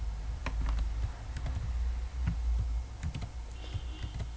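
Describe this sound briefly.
Computer keyboard keys pressed singly.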